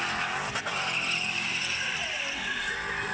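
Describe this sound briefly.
Spinning car's engine revving hard, its pitch rising and falling, with tyres squealing as the rear wheels spin on tarmac.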